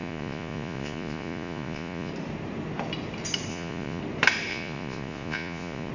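A few sharp metal clinks from a hand tool working a fastener on the mask machine's metal guide-rack frame. The loudest clink comes about halfway through, over a steady low workshop hum.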